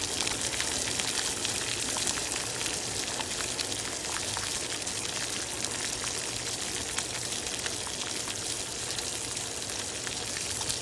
Sound effects > Objects / House appliances
Boiling pot of water on kitchen stove.
boil, boiling, cook, cooker, cooking, food, hot, kitchen, pot, stove, water